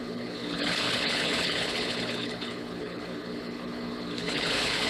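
Jontex JT-8900 industrial lockstitch sewing machine stitching a seam: a steady motor hum, with louder runs of stitching about half a second in and again near the end.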